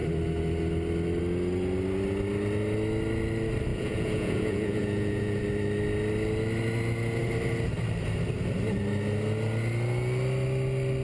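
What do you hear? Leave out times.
Motorcycle engine running on the move, its pitch rising and falling several times with the throttle and gear changes, over steady wind and road noise.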